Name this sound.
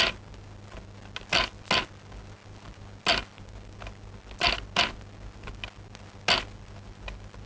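loom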